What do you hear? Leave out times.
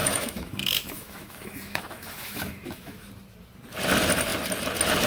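Juki high-shank industrial sewing machine stitching denim.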